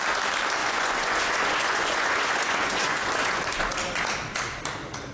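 Audience applauding, the clapping thinning out about four seconds in.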